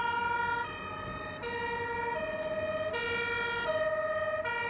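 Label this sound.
fire engine siren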